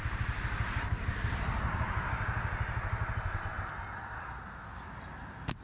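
Motorbike engine idling with a low, even chug under a steady hiss, which eases off a little after about four seconds. A single sharp click near the end.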